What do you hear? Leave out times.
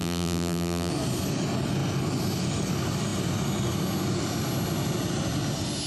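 Modified pulling tractor's engine running hard under load as it drags the weight-transfer sled down the track.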